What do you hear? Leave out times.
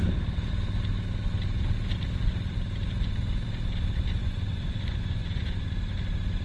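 Cruiser motorcycle's engine running steadily at road speed, heard from the rider's seat, mixed with wind noise on the microphone.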